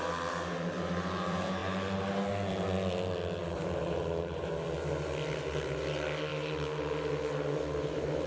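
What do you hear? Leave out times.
Several speedway motorcycles' 500 cc single-cylinder methanol engines racing together on a loud, continuous note. Their pitch rises and falls over and over as the riders open and close the throttle around the laps.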